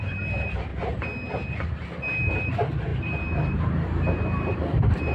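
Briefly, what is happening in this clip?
Home-built cassava chip slicer driven by an electric motor and belt-driven flywheel, running loudly.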